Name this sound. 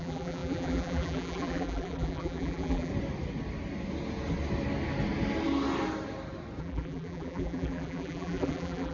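train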